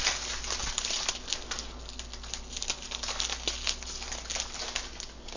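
Small clear plastic bags of diamond painting drills crinkling and rustling as they are picked up and sorted by hand, in quick, irregular crackles.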